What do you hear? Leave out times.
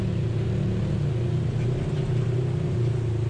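Polaris RZR side-by-side engine running under way: a loud, steady low drone, held at an even pace with no revving.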